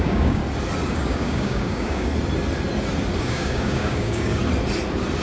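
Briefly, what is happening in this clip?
A train running on the tracks: a steady low rumble of wheels on rail.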